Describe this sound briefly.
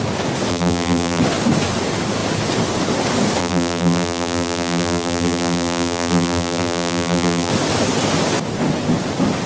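A steady low mechanical hum from a moored car carrier's machinery, over a haze of wind and ambient noise.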